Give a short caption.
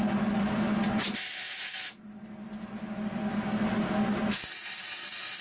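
TIG welding from an Eastwood TIG 200 welder on thin sheet-steel torque box seams.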